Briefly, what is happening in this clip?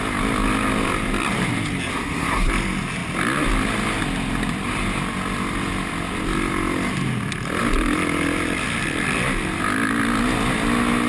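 Kawasaki KX450F's single-cylinder four-stroke engine revving up and dropping back again and again as the bike is ridden hard along a dirt motocross track. Wind rushes over the microphone throughout, with a few sharp knocks from the bike over bumps.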